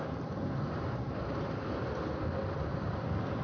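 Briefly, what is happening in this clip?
Steady wind rush on the microphone and tyre noise from an electric scooter cruising at about 30 mph in traffic, with a faint steady whine underneath.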